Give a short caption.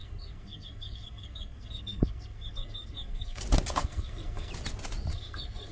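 Shirazi pigeons cooing in a wire cage.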